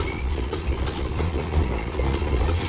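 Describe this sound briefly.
Freight train of open-top hopper cars rolling over a timber-trestle bridge with a steel girder span, heard from below: a steady rumble and clatter of wheels over the bridge, with high-pitched wheel squeal rising over it several times.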